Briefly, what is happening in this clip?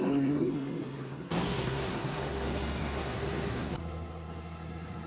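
Canal passenger boat's engine running with a steady low drone and its propeller churning the water into rushing noise as the boat pulls away from the pier.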